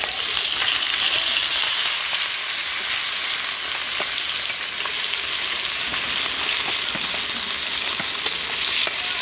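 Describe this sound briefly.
Whole anabas (climbing perch) sizzling steadily as they shallow-fry in hot oil in an iron kadai. A metal spatula scrapes and clicks against the pan now and then as the fish are turned.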